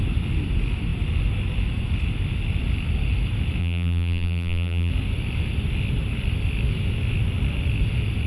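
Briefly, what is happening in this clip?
Steady night ambience after rain: a continuous high, shrill drone typical of a tropical insect chorus, with wind rumbling on the microphone underneath.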